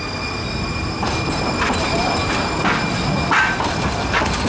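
MUNI Metro light-rail streetcar running through a track junction: a steady high electric whine over a rumble that grows louder, then from about a second in a string of wheel knocks over the rail joints and crossings, roughly every half second, with short wheel squeals.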